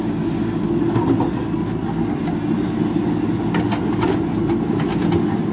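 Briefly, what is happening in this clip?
JCB 3DX backhoe loader's diesel engine running steadily under load as the backhoe digs, with scattered sharp knocks and clanks from the bucket working through stony earth.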